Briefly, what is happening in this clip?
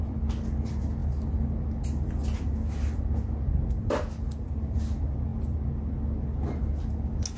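Small handling sounds as bare wire ends are twisted and pushed into a plastic crimp butt connector.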